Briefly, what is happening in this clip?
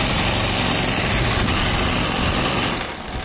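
Embroidery sewing machine running fast, its needle stitching steadily through hooped fabric in freehand embroidery.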